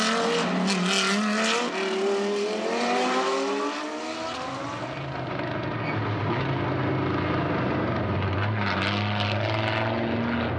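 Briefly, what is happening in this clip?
Lamborghini Huracán GT3 race cars' V10 engines at race pace, several passes in a row.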